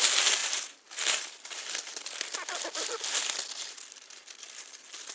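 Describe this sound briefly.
Dry leaf litter rustling and crackling as a hand digs out and lifts a mushroom from the forest floor.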